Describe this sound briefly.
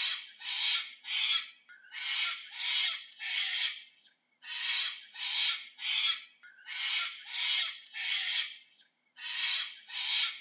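Cockatoo screeching.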